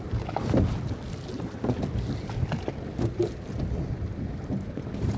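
Choppy sea water sloshing and splashing irregularly against a small boat's hull, with wind buffeting the microphone.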